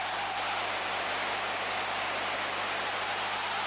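Steady hiss with a faint low hum, the background noise of an old broadcast recording.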